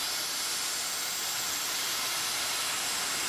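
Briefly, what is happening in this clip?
Torch of a Messer CNC plasma cutting table cutting metal plate.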